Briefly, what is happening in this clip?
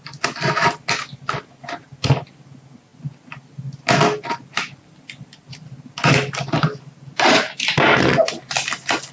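A cardboard trading-card box being handled and opened by hand: irregular taps, scrapes and rustles of cardboard and packaging.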